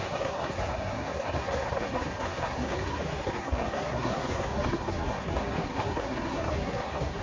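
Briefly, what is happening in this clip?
Passenger train running at speed, heard from an open coach door: dense wheel-on-rail clatter and rushing air, heaviest while running alongside a passing freight train.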